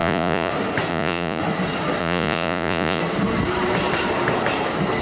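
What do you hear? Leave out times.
A Japanese level-crossing warning bell ringing steadily as a Keikyu 1000-series stainless electric train approaches and passes close by. A rising whine is heard as the train comes in.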